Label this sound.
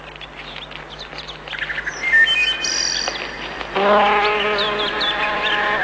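insect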